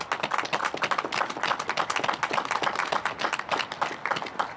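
Audience applauding, many hands clapping unevenly, thinning out near the end.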